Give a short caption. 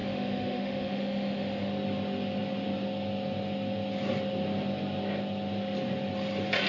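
Światowit M4 impeller washing machine running a wash: its EDA SED-110-4 motor hums steadily while the impeller swirls the water and laundry in the tub.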